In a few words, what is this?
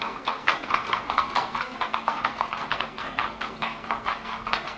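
horse hooves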